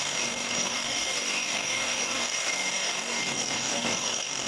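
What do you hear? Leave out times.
Milwaukee M18 FUEL Super Sawzall cordless reciprocating saw cutting through steel pipe with a Torch metal-cutting blade, fed only by a hanging weight.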